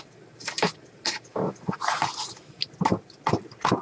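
Clear acrylic stamping block and photopolymer stamps being handled and tapped onto an ink pad: a series of light clicks and taps, the sharpest about a second in.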